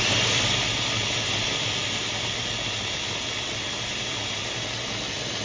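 Electric food chopper motor switching on suddenly and running steadily, its blade whirring through a wet mango chutney mix. A steady low motor hum sits under a wash of noise from the churning liquid and pulp.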